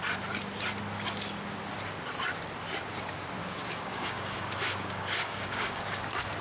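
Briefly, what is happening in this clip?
American pit bull terrier tugging and hanging on a spring-pole toy, making a low, continuous whining sound throughout. Many short sharp clicks and rustles are scattered over it.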